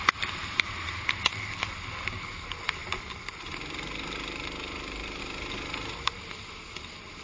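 Go-kart running on a flooded, rain-soaked track, heard through a waterproof action-camera housing: a steady hiss of tyre spray and water with scattered sharp clicks, the engine low underneath. It gets gradually quieter toward the end.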